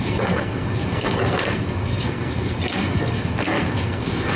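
Clear plastic blister-pack trays and small figure parts being moved around on a tabletop: about half a dozen short, light plastic clicks and knocks, spread unevenly over a few seconds.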